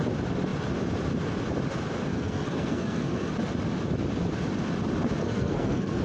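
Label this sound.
train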